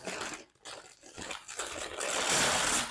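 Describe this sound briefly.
Brown paper courier mailer bag being torn open and rustled by hand.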